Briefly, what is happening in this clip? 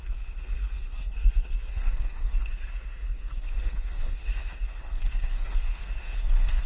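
Seawater sloshing and splashing against the nose of a stand-up paddleboard as it rides through small waves, over a steady low wind rumble on the microphone.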